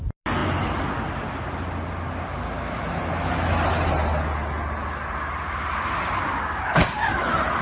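Road traffic on a multi-lane highway heard from the shoulder: a steady rush of cars going by, one pass swelling louder about three and a half seconds in. A single sharp bang about seven seconds in.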